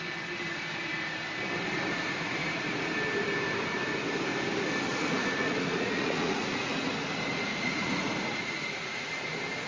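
F-4 Phantom jet engines running during landing rollout: a steady jet whine with high tones over a broad rushing noise, the lower noise growing a little louder about two and a half seconds in.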